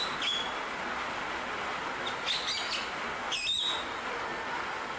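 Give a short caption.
Javan myna (jalak kebo) calls: many short, sharp chirps and whistles, some in quick runs and some single, over a steady rain hiss from a rain-sound recording.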